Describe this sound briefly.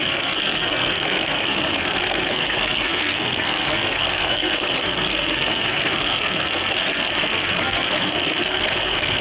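PCMC 23 cm napkin machine running: a loud, steady, rapid mechanical clatter that never lets up.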